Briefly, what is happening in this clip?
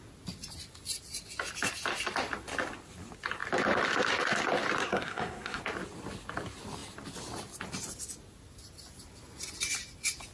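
Pressed blocks of gym chalk crushed and crumbled in a hand: dry crunching and crackling in several bursts.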